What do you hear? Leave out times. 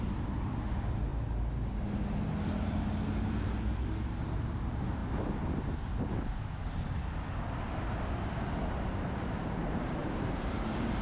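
Busy city road traffic: cars and other vehicles running and driving past in a steady rumble.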